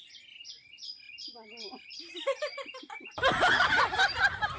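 A bird calls a quick run of repeated high chirps, about three a second. About three seconds in, a sudden loud burst of noise starts, with a voice over it.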